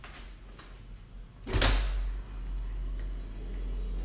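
Soft footsteps in slippers on a tiled floor, then a sliding glass door pulled open with one loud, sudden slide a little before halfway through. A low steady rumble carries on after it.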